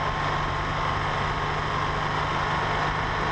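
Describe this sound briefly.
AVO-turbocharged Scion FR-S's 2.0-litre flat-four engine running at a steady cruise, with wind and road noise over it. The engine note holds level.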